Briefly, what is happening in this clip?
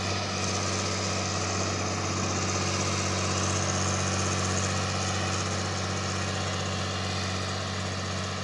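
YTO 1304 tractor's diesel engine running steadily under load while pulling a disc harrow through dry soil, a constant low drone.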